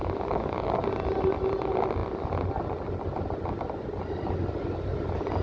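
Steady rumble of a moving vehicle heard from inside its cabin, with light rattles throughout.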